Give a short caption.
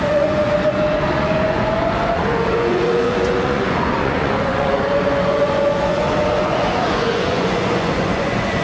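Taiwan Railway EMU500 electric multiple unit pulling out past the platform, running noise with a traction whine that glides upward in pitch as it gathers speed.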